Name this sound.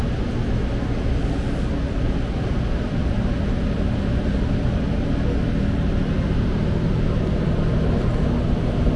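train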